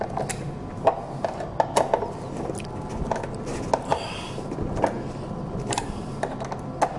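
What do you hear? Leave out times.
Irregular light clicks and knocks of a flat TV's plastic stand foot being fitted and fastened with a Phillips screwdriver.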